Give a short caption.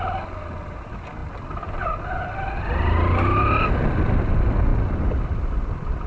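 A 100 cc Hero Splendor motorcycle's single-cylinder four-stroke engine pulling away and riding on, with wind rumble on the helmet-mounted microphone.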